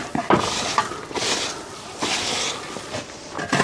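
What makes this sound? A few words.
shovel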